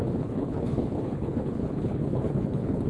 Ovada, Woodins Way, Oxford - sound installation
sound installation by Zimoun, during audiograft festival, Oxford
(Sony PCM D50, OKM2)
Oxfordshire, UK, 12 March 2014